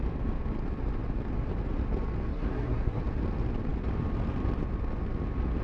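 BMW F700GS motorcycle on the move at road speed: a steady rush of wind on the microphone over the running engine and road noise.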